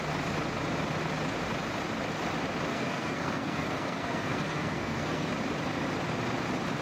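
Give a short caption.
Diesel engines of road-paving machinery, an asphalt paver and the tipper truck feeding it, running steadily.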